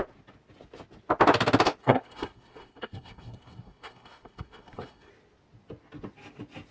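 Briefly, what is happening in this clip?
Steel shafts being pushed into snug holes in wooden pantograph links.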